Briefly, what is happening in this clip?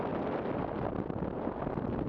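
Steady wind buffeting the microphone of a moving bike, mixed with the rush of the ride along a paved road.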